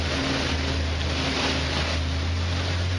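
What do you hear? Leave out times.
Marine engine running hard with a steady low drone whose pitch steps up or down several times, over rushing water spray and wind on the microphone.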